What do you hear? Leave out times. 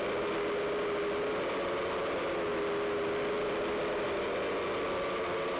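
DJI F550 hexacopter's electric motors and propellers humming steadily and loudly, right next to the microphone, over a rushing noise from the prop wash. The hum's pitch drifts slightly up and down as the flight controller adjusts the motor speeds to hold its hover.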